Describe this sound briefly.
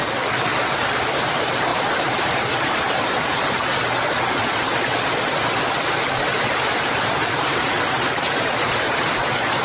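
Steady rush of water from a small rocky mountain stream running over riffles.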